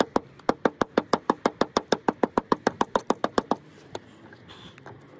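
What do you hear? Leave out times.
Old mortar pointing being chipped out of the brick joints above lead step flashing with a metal hand tool.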